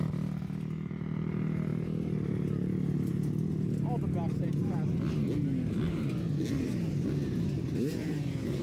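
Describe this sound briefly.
Many dirt bikes running together on a start line.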